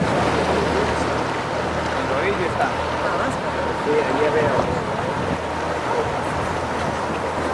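Steady wash of sea water and waves, with wind on the microphone and faint distant voices in the middle.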